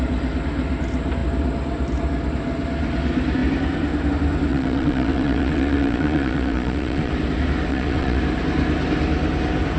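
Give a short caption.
EMD diesel-electric locomotives of a passenger excursion train running with a steady, deep engine drone.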